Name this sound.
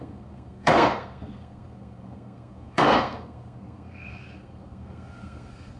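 mallet and gouge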